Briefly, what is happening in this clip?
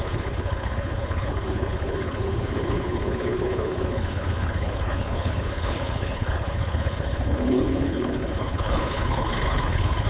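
Motorcycle engine running while the bike is ridden through city traffic: a steady mix of engine, road and traffic noise.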